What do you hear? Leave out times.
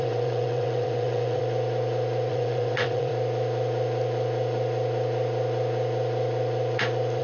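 5¼-inch floppy disk drive formatting a disk.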